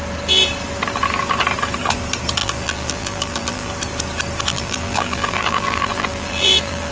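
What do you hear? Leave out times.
Car engine running slowly with the tyre creeping over gritty asphalt: a steady low hum under scattered small clicks and crackles.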